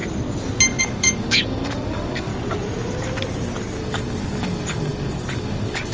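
Road traffic going by, its engine pitch slowly rising and falling over a steady background hum, with a quick cluster of short, sharp high sounds about a half to one seconds in.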